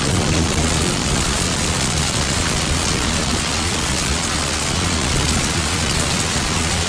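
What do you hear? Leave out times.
Steady rain hissing and pattering, with low thunder rumbling underneath.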